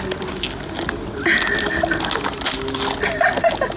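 Slime squelching as a Goo Goo Galaxy squishy toy is squeezed and the goo is pushed out inside its plastic wrap, with crackly clicks and small wet pops.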